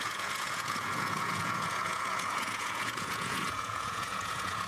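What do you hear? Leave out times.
Small AA-battery electric motor and plastic gearing of a knockoff toy train engine, whirring and rattling steadily as it runs around plastic track.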